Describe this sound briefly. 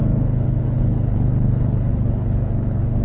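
Stock exhaust of a 2020 Harley-Davidson Low Rider S with its Milwaukee-Eight 114 V-twin, running steadily while riding.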